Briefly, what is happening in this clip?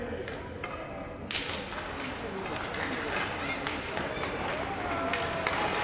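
Youth ice hockey game in play: sharp clacks and thuds of sticks, puck and boards come through repeatedly. Under them run a steady scrape of skates on the ice and indistinct shouting voices in the rink.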